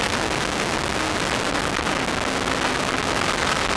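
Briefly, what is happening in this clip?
Steady rushing wind noise over the microphone of an open-cockpit MK Indy R at track speed, which mostly covers the car's Kawasaki ZX-10R inline-four motorcycle engine.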